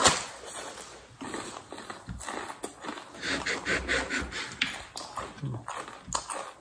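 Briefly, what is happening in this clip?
Close eating sounds of a man biting and chewing crispy fried chicken: scattered crunches, clicks and mouth noises.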